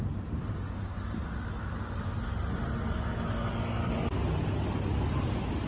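Motorcycle engine running steadily with a low hum, with an abrupt edit cut about four seconds in.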